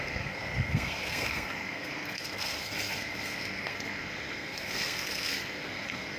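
Light water sloshing and trickling as monkeys shift in a shallow plastic pool, with a single sharp click about two seconds in.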